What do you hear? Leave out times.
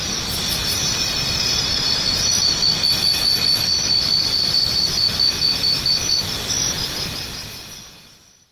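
Crickets chirping in a steady high chorus.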